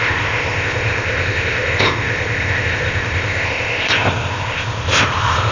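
Raw beef chunks sizzling in a stainless steel pot with fried onions and whole spices as a metal spoon stirs them, the spoon knocking against the pot about two and four seconds in.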